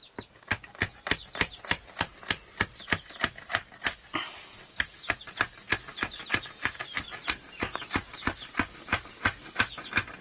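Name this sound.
knife chopping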